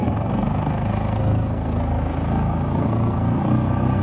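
Suzuki DF2.5 single-cylinder four-stroke outboard motor being throttled up from idle and running steadily, getting a little louder. The new motor has just passed its 15-minute idle break-in period.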